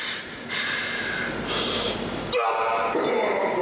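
A strongman straining and breathing hard in forceful, hissing exhalations as he hauls a 180 kg wooden log up to his lap, then a loud grunt or shout about two and a half seconds in.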